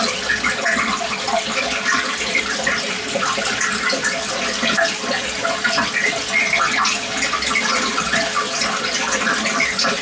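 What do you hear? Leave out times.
Aquarium water trickling and splashing steadily with small irregular drips and plops, over a steady hum.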